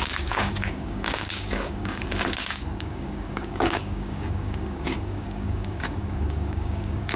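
Fluffy slime squeezed and stretched by hand, giving faint, irregular sticky crackles and pops, bunched in the first few seconds and again near the end.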